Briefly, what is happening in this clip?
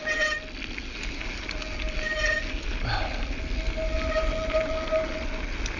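Mountain bike rolling along a gravel road, with steady tyre and wind noise.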